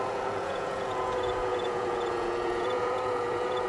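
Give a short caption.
Small radio-controlled boat's electric motor running, a steady whine of two close tones that waver slightly in pitch.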